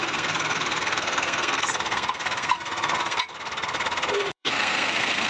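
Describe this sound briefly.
Fiat 640 tractor's diesel engine idling with a steady clatter.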